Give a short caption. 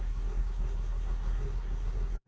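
Converted horsebox's engine and road noise heard from inside the cab while driving, a steady rumbling drone.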